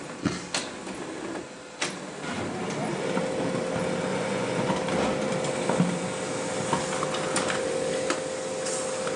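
OKI colour laser multifunction printer running a black-and-white copy job. A few clicks come as the mechanism starts, then the scanner, paper feed and print engine run steadily with a level hum for about six seconds that stops near the end.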